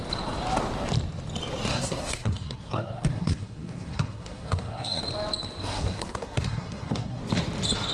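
Basketball bouncing on a hard gym floor, dribbled up the court in a series of sharp bounces at an uneven pace, with players' voices calling out in the hall.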